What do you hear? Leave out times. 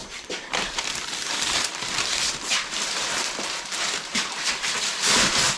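Plastic bag rustling and crinkling as a vacuum pump is worked out of it.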